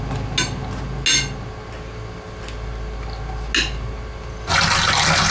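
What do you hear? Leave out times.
A few short sharp clicks.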